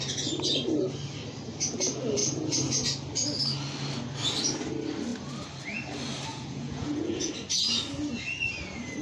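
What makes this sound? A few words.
pigeon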